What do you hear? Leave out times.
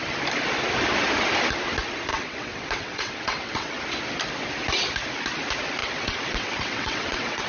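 Hammer blows on a metal pipe used as a drift, driving a timing-belt sprocket onto the crankshaft nose: sharp metallic taps in quick runs of several, with short pauses between runs.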